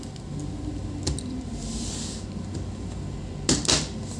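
Plastic laptop parts being handled while the display is taken off: a soft rub about two seconds in, then two sharp clicks in quick succession near the end, the loudest sounds, over a steady low hum.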